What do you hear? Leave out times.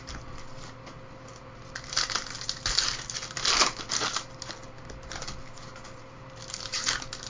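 Foil wrappers of Topps Chrome baseball card packs being torn open and crinkled by hand, in irregular bursts of crackling.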